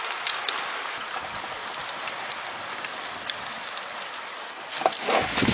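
Fine crackling of crisp, freshly fried fish pakoda heaped in a steel bowl. From about five seconds in there is louder crunching and rustling as a hand digs into the pile.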